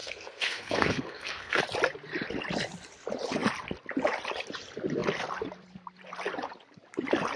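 Shallow lake water splashing and sloshing in short, irregular bursts as a person wades and reaches down into the water to pick up mussels.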